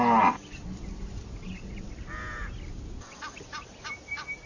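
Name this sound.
donkey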